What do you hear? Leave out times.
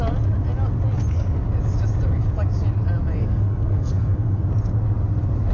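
Steady low drone of a van's engine and tyres heard from inside the cabin while driving, with scattered light clicks and rattles.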